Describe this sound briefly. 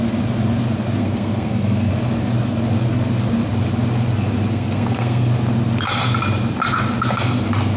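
Steady low hum of a kitchen fan running.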